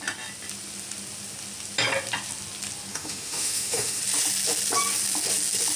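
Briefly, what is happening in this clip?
Slotted metal spatula stirring and scraping moringa leaves sizzling in a non-stick kadhai.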